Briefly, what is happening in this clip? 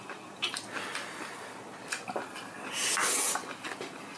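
Close-up eating sounds: noodles slurped into the mouth and chewed.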